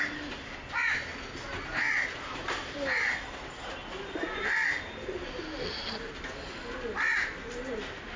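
A crow cawing six short times, spaced a second or more apart, with pigeons cooing faintly and low underneath.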